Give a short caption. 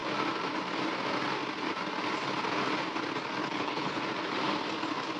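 A commercial kitchen gas stove burner runs with a steady rushing noise under a glass-lidded pan of potatoes and tomatoes simmering over it.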